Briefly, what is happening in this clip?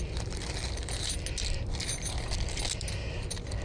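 Metal tent pegs clinking and jingling together as they are handled, a scattered run of light metallic clicks.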